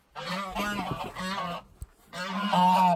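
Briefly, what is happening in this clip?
Several domestic geese honking loudly and repeatedly, call after call with only brief gaps, agitated as they are grabbed and caught by hand.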